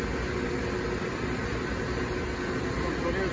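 Steady low rumble of running machinery with a faint droning hum; a man's voice comes in near the end.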